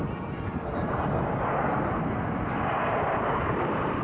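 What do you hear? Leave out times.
A formation of CF-18 Hornet fighter jets flying over.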